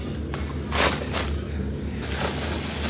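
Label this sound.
plastic bag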